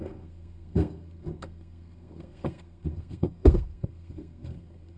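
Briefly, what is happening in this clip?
Firewood rounds being unloaded and stacked, knocking against each other and against the wooden floor of the shed.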